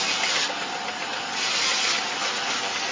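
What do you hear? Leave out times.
Bench polishing motor running with a foam buffing pad while a plastic headlight lens is pressed against the spinning pad. The rubbing hiss swells and drops back as the lens is worked across the pad and eased off it.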